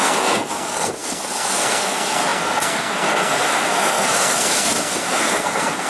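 Keihan 3000-series electric train running in past the platform close by: a steady rush of wheel-on-rail and running noise as the cars go by.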